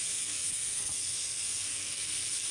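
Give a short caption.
Compressed-air gravity-feed paint spray gun hissing steadily as it sprays white paint onto a car door, with a faint steady low hum underneath.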